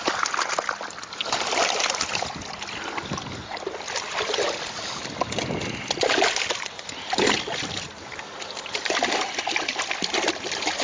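Water trickling, dribbling and splashing off a keepnet full of fish as it is lowered back into a lake and the fish are let go, with many short, irregular splashes.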